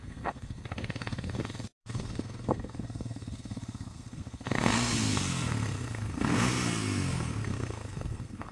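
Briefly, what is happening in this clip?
Sport ATV (four-wheeler) engine running as it is ridden on dirt, broken by short gaps of dead silence where the recording cuts.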